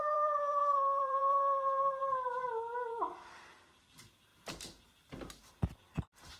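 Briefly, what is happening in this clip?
A person's wolf-howl impression.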